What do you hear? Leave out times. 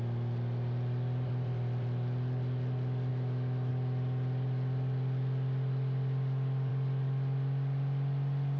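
Dodge Ram's turbocharged Cummins diesel engine at full throttle under load during a truck pull. Its pitch climbs slowly and steadily as the engine gains rpm down the track.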